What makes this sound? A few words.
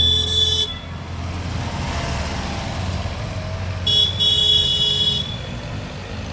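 car horn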